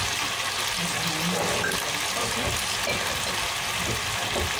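Chicken feet frying in a wok, a steady sizzle with a few sharp clicks and pops scattered through it.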